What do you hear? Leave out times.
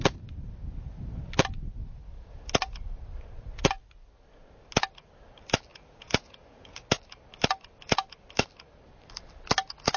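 BB air pistols fired one shot after another, each shot a sharp snap.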